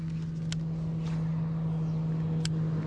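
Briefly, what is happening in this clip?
Outboard motor of a boat running past at speed.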